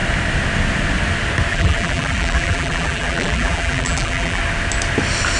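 A computer mouse clicking a few times, singly and in quick pairs, over a steady background hiss.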